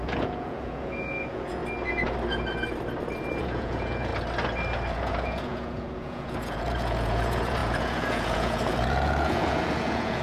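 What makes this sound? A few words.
skid steer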